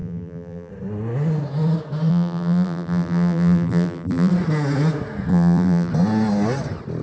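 Dirt bike engine revving hard in repeated surges, pitch rising and falling, as the rear wheel scrapes for grip on a steep, icy slope. It climbs to a high rev about six and a half seconds in, then drops back to a lower, steady run.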